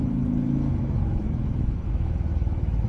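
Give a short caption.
Road traffic.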